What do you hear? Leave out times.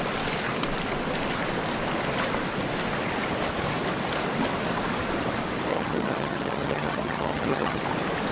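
Steady rush of the fast-flowing Upper Kenai River current, an even hiss of moving water with no breaks.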